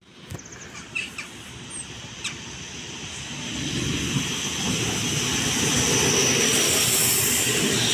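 Koleje Mazowieckie electric multiple unit approaching and passing close at speed: the rumble of wheels on rail and rushing air builds from about three seconds in and is loudest near the end, with a thin high whine over it.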